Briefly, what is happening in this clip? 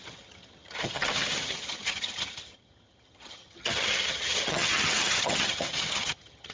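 Dry leaves crunching and rustling underfoot, with dry sticks snapping and cracking, while firewood is gathered on a leaf-covered slope. The sound comes in irregular bursts with quieter gaps between them.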